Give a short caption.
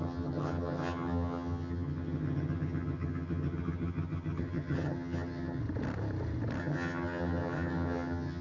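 Keeway V302C's V-twin engine running through an aftermarket staggered dual exhaust with its dB-killer baffles removed: a loud, steady idle.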